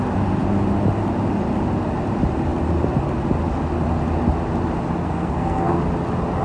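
Motorcycle running steadily while being ridden, a continuous low hum with some wind rumble.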